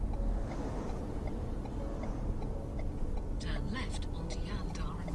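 Road noise heard from inside a vehicle cabin while driving on a highway: a steady low rumble of engine and tyres.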